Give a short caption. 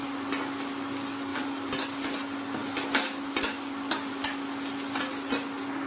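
Chopped onion and chillies frying in oil in a kadai, sizzling steadily, while a steel spatula stirs and scrapes the pan with irregular taps and clicks. A steady hum from the induction cooktop runs underneath.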